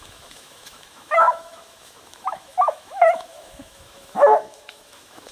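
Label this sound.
dog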